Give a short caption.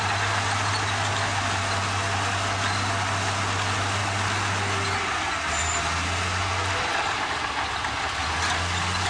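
Komatsu crawler bulldozer's diesel engine running under load while pushing rock and dirt. The low engine note dips and rises again several times.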